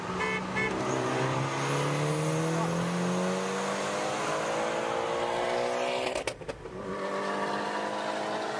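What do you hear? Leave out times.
BMW 335i's turbocharged inline-six accelerating hard, heard from inside the cabin.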